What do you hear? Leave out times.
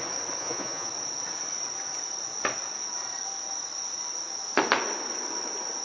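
Aerial fireworks shells bursting at a distance: about seven sharp bangs.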